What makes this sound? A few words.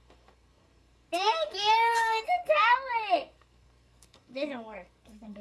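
child voice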